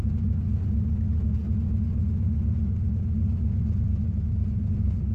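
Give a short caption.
Turbocharged, FiTech fuel-injected engine running on E85, idling steadily at about 1,000 rpm while still cold, heard from inside the car.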